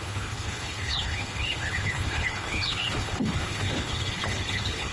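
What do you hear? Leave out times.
Fried fish and an onion-tomato sauce sizzling in a frying pan, a steady hiss with small crackles throughout. A metal spatula knocks and scrapes against the pan several times as the sauce is spooned over the fish.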